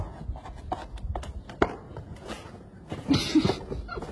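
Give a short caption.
Cardboard box scraping and crinkling with scattered sharp clicks as a large dog steps into it and lowers itself to sit.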